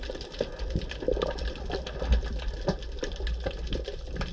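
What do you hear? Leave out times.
Underwater sound picked up by a diver's camera: scuba regulator breathing.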